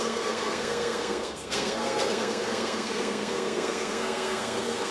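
Steady, loud mechanical hum and rumble with a few held tones, briefly dipping about one and a half seconds in.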